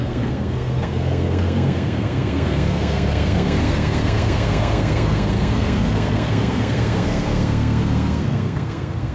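Road traffic: a motor vehicle passing close, its engine hum and tyre noise growing louder about two seconds in and fading again near the end.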